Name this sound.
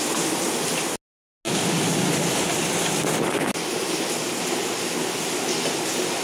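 rain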